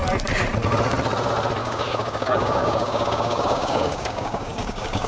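Kawasaki Versys 650 motorcycle's parallel-twin engine running with a steady low hum, dipping about one and a half seconds in and picking up again just after.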